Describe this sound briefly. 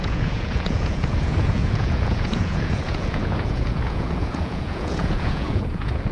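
Wind rushing over a camera microphone on a mountain bike going down a downhill trail: a loud, steady rush.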